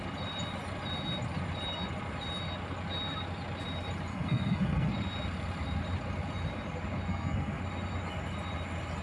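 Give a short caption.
Heavy diesel engines running steadily.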